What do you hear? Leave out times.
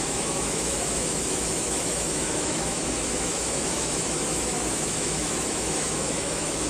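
Sample yarn warping machine running, its drum winding yarn: a steady, even mechanical noise with no beat and no sudden knocks.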